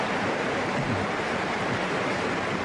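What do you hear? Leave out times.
A steady rushing noise with no distinct hits or tones in it.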